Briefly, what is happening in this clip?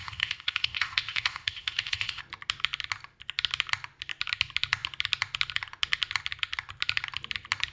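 Continuous fast typing on a Prime Keyboards Meridian custom mechanical keyboard with lubed and filmed Glorious Panda tactile switches and Domikey Classic Dolch keycaps: a dense stream of keystroke clacks with a few brief pauses.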